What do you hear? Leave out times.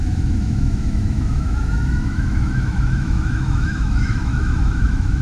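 Emergency-vehicle siren.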